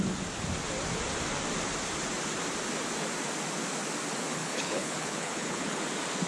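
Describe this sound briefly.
Steady rush of a stream flowing over a rock shelf at the top of a waterfall.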